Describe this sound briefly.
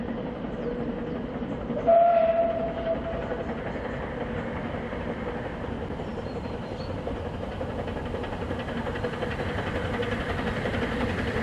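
Narrow-gauge steam train on the Ffestiniog Railway.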